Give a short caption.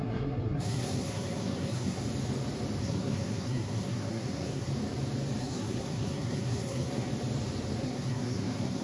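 HVLP spray gun hissing with compressed air as it sprays 2K primer, in two long passes.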